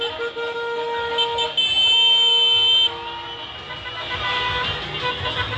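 Several car horns honking and overlapping in a celebrating car parade; the loudest, a long steady blast, cuts off suddenly about three seconds in, with a low rumble of passing cars underneath.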